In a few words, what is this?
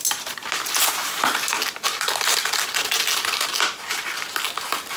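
foil packet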